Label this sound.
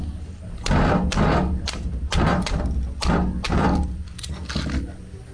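stone striking shells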